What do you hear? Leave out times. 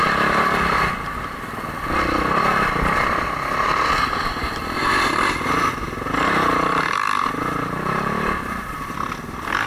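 Off-road motorcycle engine revving up and down with the throttle while riding over rough desert ground, picked up by a helmet camera, with scraping and rattling over the bumps.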